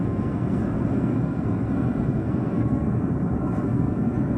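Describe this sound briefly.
Steady cabin roar of a Boeing 737-400 in flight on approach, heard from inside the passenger cabin: the rush of air and its CFM56 turbofan engines, with faint steady engine tones running through it.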